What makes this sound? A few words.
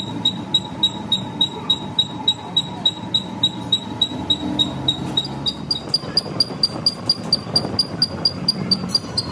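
tapping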